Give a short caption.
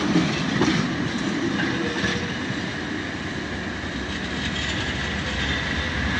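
A tram running on its rails.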